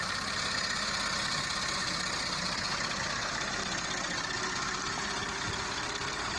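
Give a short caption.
Massey Ferguson tractor's diesel engine running steadily under load while it pulls a loaded trolley through water and up a bank.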